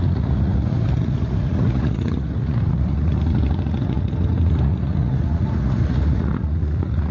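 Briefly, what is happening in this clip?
Several motorcycle engines running at low speed, including the Honda Valkyrie F6C's flat-six under the camera, a steady low rumble with a few light clicks.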